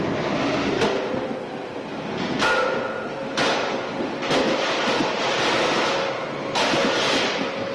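Combat robots' spinning weapons whining steadily, a shell spinner against a vertical spinner, with about five sharp metallic hits as they collide.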